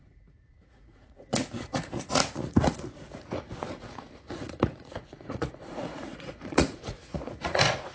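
Packaging being handled and torn open by hand: irregular rustling, ripping and clicks that start about a second in and carry on unevenly.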